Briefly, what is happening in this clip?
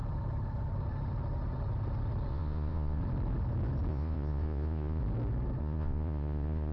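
Motorcycle engine idling close by.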